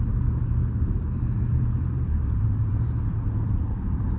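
A steady low rumble, with insects trilling steadily at a high pitch above it.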